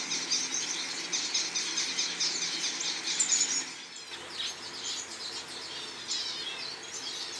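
A flock of small caged finches chirping and twittering continuously, with wing flutters as birds fly between perches: young Gouldian finches at first, then owl finches and society finches, whose chirps take over about four seconds in.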